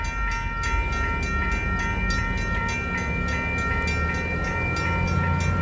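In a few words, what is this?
train horn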